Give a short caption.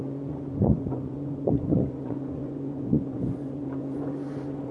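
A boat's motor running with a steady low hum.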